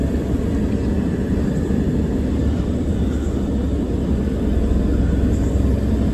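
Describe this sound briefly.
Pickup truck rolling slowly along a dirt field track: a steady low engine and tyre rumble heard from inside the cab.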